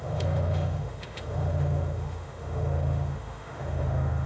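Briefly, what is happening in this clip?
Marching band's pre-show opening.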